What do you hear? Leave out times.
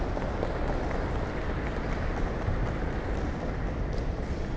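Audience applauding in a large hall, an even patter of clapping at moderate level.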